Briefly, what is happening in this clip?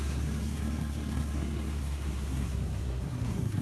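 Quad ATV engine running steadily as it rides a gravel trail.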